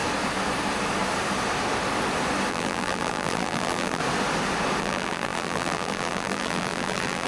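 Steady workshop noise, an even hiss with a faint low hum underneath, unchanging throughout.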